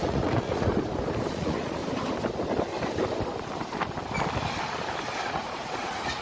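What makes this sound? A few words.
freight train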